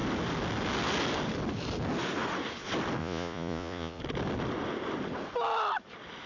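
Wind rushing loudly over a body-worn camera's microphone as a gorge-swing jumper free-falls and swings. A short yell from the jumper cuts through the wind about five and a half seconds in.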